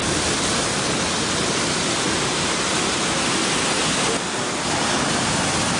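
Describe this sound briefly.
Ocean surf breaking and washing over a rocky shore: a steady rushing noise.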